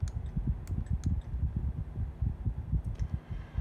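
Air from a small desk fan buffeting the phone's microphone: an irregular low rumbling with a few faint clicks.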